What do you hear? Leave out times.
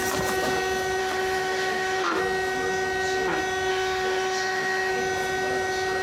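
Steady electrical hum with several fixed tones, with a few short harsh noisy bursts on top.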